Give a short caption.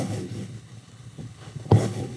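Embroidery needle punching through fabric stretched tight in a wooden hoop.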